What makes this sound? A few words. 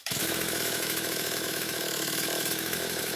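brush cutter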